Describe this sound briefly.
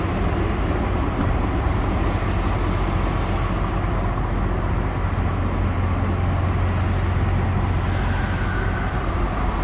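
Scania 770S truck's 16.4-litre V8 diesel idling steadily with a low rumble.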